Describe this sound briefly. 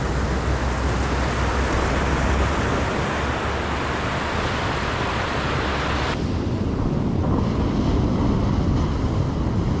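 Ocean surf breaking and washing up a sandy beach, a steady roar of water with wind on the microphone.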